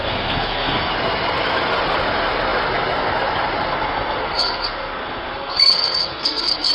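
Class 156 diesel multiple unit moving slowly past, a steady rumble of engine and wheels. From about four and a half seconds in, a high squeal of wheel flanges against the rail comes and goes as the train takes the curve.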